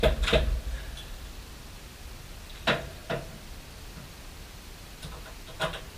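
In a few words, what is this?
ratchet wrench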